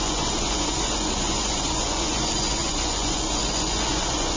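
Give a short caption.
Twin opposed face-milling heads of a GooDa TH-460NC CNC duplex milling machine cutting both sides of a metal block at once: a steady machining noise with a thin, high, steady whine.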